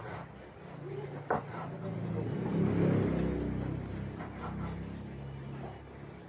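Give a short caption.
Large kitchen knife chopping grilled squid on a wooden cutting board: a few sharp knocks.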